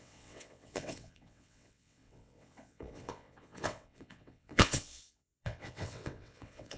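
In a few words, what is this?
nail gun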